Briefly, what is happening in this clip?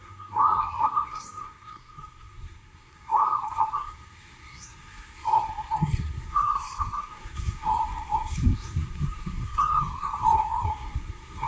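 Zebra doves (perkutut) cooing.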